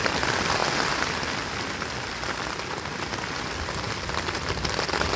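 Heavy rain falling steadily during a thunderstorm, a dense hiss of drops that eases slightly midway and builds again near the end.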